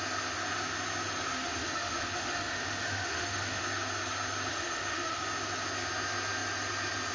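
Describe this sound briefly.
Steady, even hum and hiss of a running machine with a faint high whine on top; it does not change at all.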